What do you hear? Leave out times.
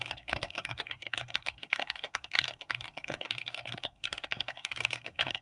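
Mechanical keyboard with Cherry MX Black Clear-Top (Nixie) linear switches, SA-profile ABS keycaps, an FR4 plate and an aluminium case.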